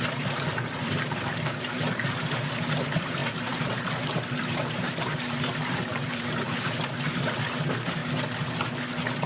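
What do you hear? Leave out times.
Magic Chef 20-pound washer agitating in the rinse at its lowest water level: water swishing and splashing in the tub over a steady motor hum.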